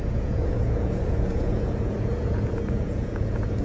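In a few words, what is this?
vehicle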